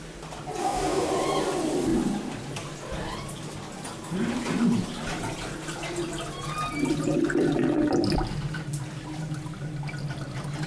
Maastricht, Pays-Bas - Librairy in a church
Boekhandel Dominicanen. A desecrated church is transformed into a vast library and in the apse, to a bar. It's rare enough (and what a decay) to highlight the sound of this kind of place. Walk in the establishment, elsewhere diehard. In 2008, the bookstore was ranked first in the ranking of the ten most beautiful bookstore in the world.